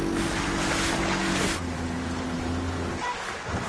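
Small motorboat's engine running under way, a steady hum over wind and water rush; the hum drops to a lower pitch about one and a half seconds in and cuts off shortly before the end.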